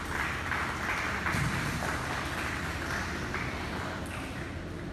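Indistinct crowd noise from a large group of seated youths in a big indoor sports hall, a steady jumbled hiss with no single voice standing out.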